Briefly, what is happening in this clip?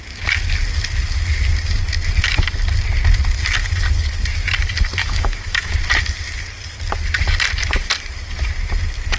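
Cross-skates on pneumatic tyres rolling over loose gravel, with many irregular sharp clicks and crunches of stones and pole tips under a steady low rumble.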